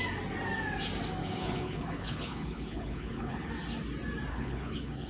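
Pencil drawing lines on paper along a plastic set square, as faint short scratching strokes, over a steady low hum. Faint distant animal calls come through near the start and again around one and a half seconds in.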